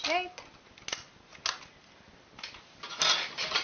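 Metal clicking of a multi-prong transfer tool against the steel latch needles of a knitting machine's needle bed: a few single clicks, then a denser clatter near the end.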